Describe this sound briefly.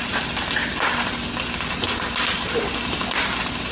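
Broccolini sizzling in hot olive oil and butter in a nonstick frying pan: a steady frying hiss with a few sharp pops and knocks.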